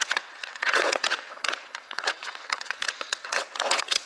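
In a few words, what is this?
plastic packaging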